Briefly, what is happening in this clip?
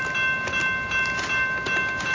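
Railroad crossing warning bell ringing without a break in an even, repeating rhythm while the crossing is active.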